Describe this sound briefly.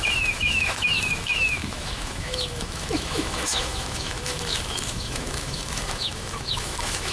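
Cavalier King Charles Spaniel puppies whimpering and squeaking in runs of short, high cries.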